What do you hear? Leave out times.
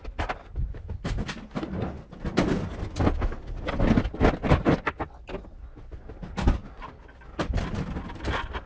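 Irregular clicks, knocks and rattles as work gear is handled in a cargo van: caster wheel locks pushed down, a hand truck moved, and footsteps on the van floor.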